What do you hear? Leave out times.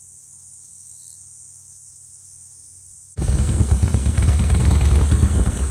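Steady high-pitched insect chirring.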